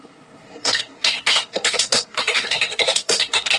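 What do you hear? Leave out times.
Typing on a computer keyboard.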